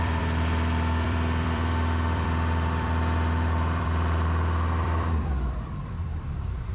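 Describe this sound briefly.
Small river ferry's engine running steadily under way, heard from the open deck with a strong low hum.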